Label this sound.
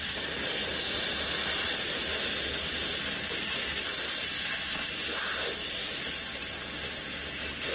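cutting torch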